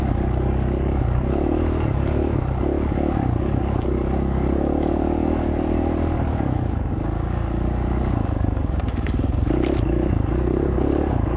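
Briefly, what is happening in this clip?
Dirt bike engine running on a single-track trail, its pitch rising and falling with the throttle.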